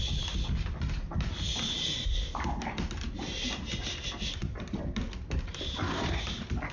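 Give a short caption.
Dog in a convulsive seizure.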